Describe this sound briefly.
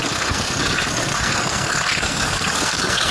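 Class 25 diesel locomotive D7612 running with its Sulzer six-cylinder engine working steadily.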